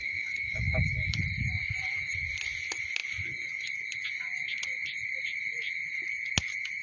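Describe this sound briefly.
Night insects, crickets among them, calling steadily: a continuous high trill with a faster, pulsing higher note above it. A few sharp clicks break in.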